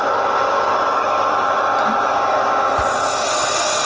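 Steady faint hiss and hum with a few faint steady tones underneath, and no distinct event.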